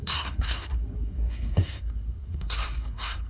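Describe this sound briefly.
Alcohol marker nib stroking back and forth on paper, colouring in.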